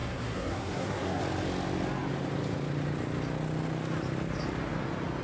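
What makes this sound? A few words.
vehicle engine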